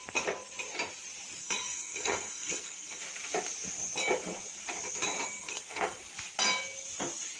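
Steel spatula stirring and scraping dry-roasted onion and coconut around a stainless-steel kadai, with repeated metallic clinks against the pan, some of them ringing briefly. The sharpest, loudest clink comes about two-thirds of the way in.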